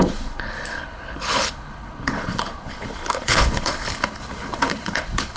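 Plastic shrink wrap being torn and crinkled off a sealed trading-card box, in scattered crackles with a sharper crackle about three and a half seconds in.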